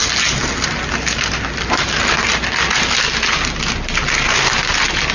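Clear plastic protective film on a diamond painting canvas crinkling and crackling irregularly as it is lifted and smoothed down by hand.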